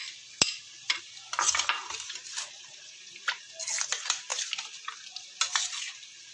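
A metal spoon stirring yogurt into raw chicken pieces in a stainless steel bowl: irregular clinks and short wet scrapes against the metal.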